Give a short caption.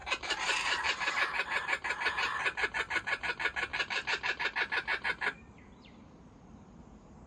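Laughing kookaburra calling.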